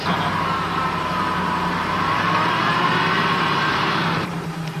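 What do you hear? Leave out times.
Car engine running steadily.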